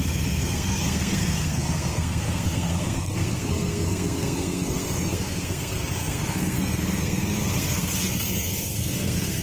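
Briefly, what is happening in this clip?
Motorcycle engines running steadily close by, with cars and motorbikes passing on the road.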